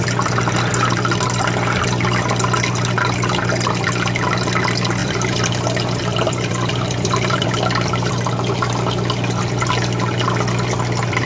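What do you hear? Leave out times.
Aquarium water trickling and bubbling from the tank's filter or aeration, over a steady low hum.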